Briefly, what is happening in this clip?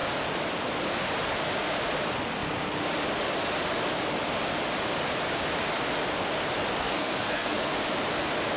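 Onboard sound of a brushless electric RC plane in flight: loud wind rush over the camera's microphone, with the steady hum of the electric motor and propeller, which fades in and out.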